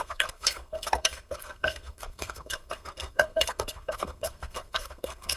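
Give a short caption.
Papaya salad being pounded with a wooden pestle in a clay mortar, with a spoon turning it over.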